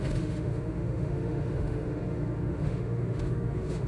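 A car's engine and tyres on a wet road make a steady low rumble, heard from inside the cabin while driving slowly.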